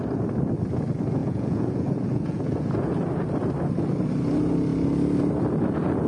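A 70cc motorcycle's small single-cylinder engine running steadily at riding speed on a rough dirt road, with wind rushing over the microphone.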